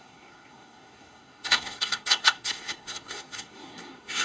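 Short puffs from an aerosol spray duster, blowing dust out of an oscilloscope's chassis. About eight quick hissing bursts, starting a little under two seconds in.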